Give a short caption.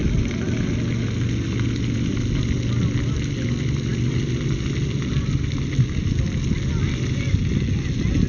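Splash pad water jets spraying with a steady hiss.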